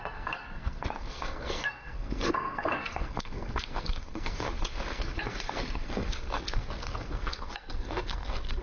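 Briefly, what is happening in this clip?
Close-miked eating sounds: chewing and biting into spicy braised pork belly with rice, heard as many small irregular clicks and smacks, with utensils clinking against dishes.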